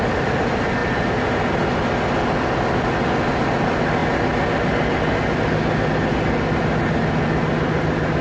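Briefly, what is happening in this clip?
Steady, dense drone of running machinery in a ship's engine room, with a low hum underneath that holds steady throughout.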